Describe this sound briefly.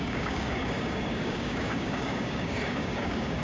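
Freight train of orange Wascosa hopper wagons rolling past a level crossing behind an LTE locomotive. The wagon wheels make a steady, loud rumble and clatter on the rails.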